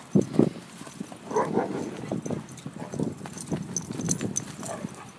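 Dogs playing on artificial turf: irregular taps, knocks and scuffles from their paws and a hard plastic ball.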